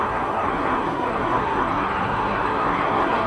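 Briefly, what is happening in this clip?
Jet airliner engine noise.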